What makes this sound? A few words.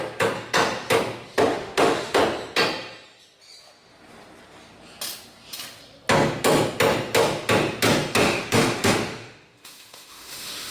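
hammer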